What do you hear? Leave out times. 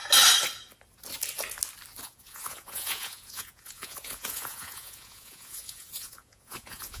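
Glossy gold-glitter slime being squeezed and stretched by hand, giving sticky crackles and pops.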